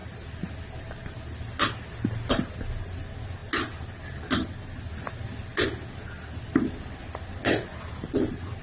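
Small tactile push buttons on a breadboard RF transmitter circuit being pressed with a finger: about nine sharp clicks at irregular gaps of under a second.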